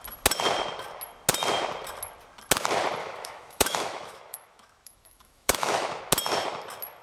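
A 9mm Lone Wolf Dusk 19 pistol fired in slow aimed shots, about seven at roughly one a second with a longer pause near the middle, each shot echoing away. Steel plate targets give faint metallic rings after some of the shots.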